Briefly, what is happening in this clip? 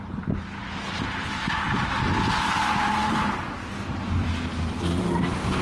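BMW E46 330Ci's straight-six engine revving hard as the car is driven through the corners, with its tyres squealing.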